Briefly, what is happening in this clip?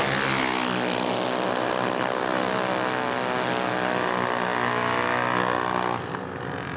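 Junior dragster's single-cylinder engine running at high revs down the drag strip, its pitch climbing as the car accelerates.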